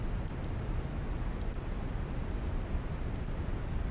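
A few faint computer mouse clicks, one quick pair about half a second in, then single clicks near the middle and near the end, over quiet room tone.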